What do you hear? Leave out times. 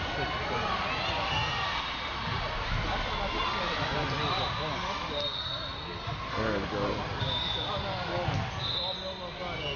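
Busy indoor volleyball gym: many overlapping voices of players and spectators, and volleyballs being hit and bouncing off the hard court floor, echoing in the large hall.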